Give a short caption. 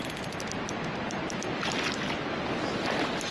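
Spinning reel being cranked steadily as a lure is retrieved.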